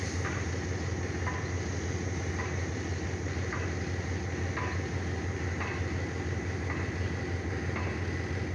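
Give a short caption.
Diesel train engine running steadily close by.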